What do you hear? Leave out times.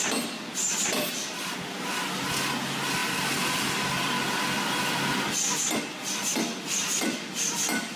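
Power forging hammer striking a red-hot steel bar on its anvil.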